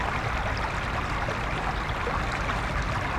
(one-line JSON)
{"title": "Chemin du pont qui bruit, Montluel, France - The Sereine river", "date": "2022-07-22 17:02:00", "description": "Water flow, distant train.\nTech Note : Sony PCM-M10 internal microphones.", "latitude": "45.85", "longitude": "5.06", "altitude": "199", "timezone": "Europe/Paris"}